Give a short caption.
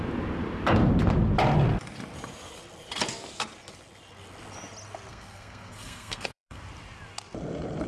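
BMX bikes ridden on concrete: tyres rolling and scraping, with scattered sharp knocks and clatters.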